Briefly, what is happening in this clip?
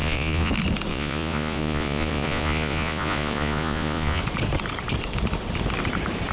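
Wind buffeting the camera microphone on a fast road-bike descent, a loud, steady low rush, with the tyres crackling and rumbling over rough asphalt throughout.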